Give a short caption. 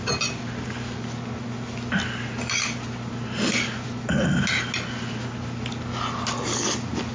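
Metal spoon clinking and scraping against a small ceramic bowl while eating, a series of short, sharp clinks at irregular intervals.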